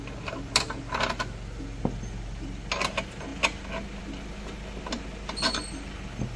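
Scattered metal clicks and clinks from hands handling the steel frame, bracket and bungee strap of an FDF FluidRower water rowing machine, over a steady low hum.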